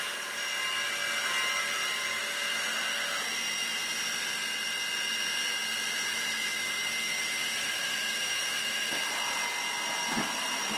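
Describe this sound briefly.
Bridgeport Torq-Cut TC4G CNC vertical machining center running, a steady high-pitched whine over a hiss of machine noise.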